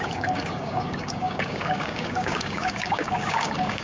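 Water splashing and trickling as cos lettuce leaves are swished and lifted by hand in a tub of water, with many small irregular splashes and one louder splash about three seconds in.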